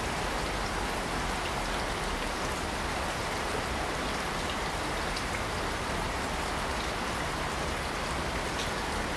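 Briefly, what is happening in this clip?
Rain falling steadily, an even hiss with scattered single drops ticking through it.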